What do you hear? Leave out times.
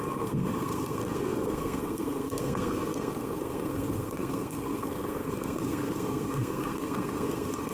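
Underwater coral reef soundscape: a steady crackle of snapping shrimp, with sharper clicks scattered irregularly throughout, over a constant hum.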